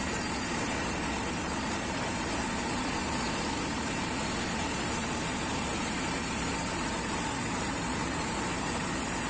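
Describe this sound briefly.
Helicopter cabin noise in flight: engines and rotor running steadily, a loud even drone with a constant high whine over it.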